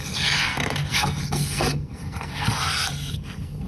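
Pages of a hardcover picture book being turned by hand: soft paper rustling and rubbing in two swells about two seconds apart, with a few light taps.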